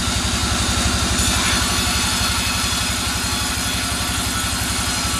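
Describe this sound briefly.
Vertical band saw ripping soft albasia wood.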